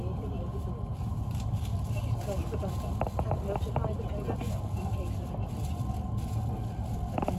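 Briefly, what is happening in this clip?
Steady low running rumble of an E5 series Shinkansen, heard inside the passenger cabin, with indistinct voices in the background.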